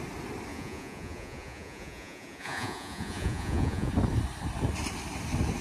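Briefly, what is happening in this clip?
Wind gusting against the microphone over the hiss of surf breaking on a sandy beach.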